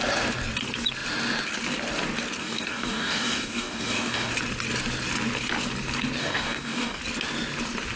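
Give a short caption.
Mountain bike rolling over a dirt singletrack: steady tyre and drivetrain noise with a few sharp clicks and knocks from the bike.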